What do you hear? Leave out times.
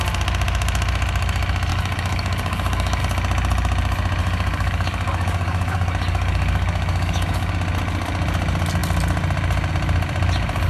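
A steady low engine hum, like a motor idling, running without a break, with a few faint clicks over it.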